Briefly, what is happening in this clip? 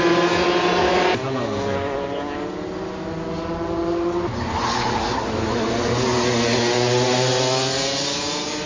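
Several racing karts' two-stroke engines revving hard on a circuit, their high-pitched notes rising and falling as the karts accelerate and brake through the corners. The sound changes abruptly several times.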